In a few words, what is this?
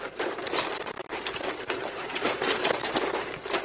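crackling noise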